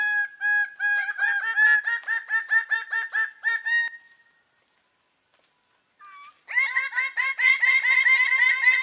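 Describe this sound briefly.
Male birds-of-paradise giving loud, nasal, repeated courtship calls at a display tree.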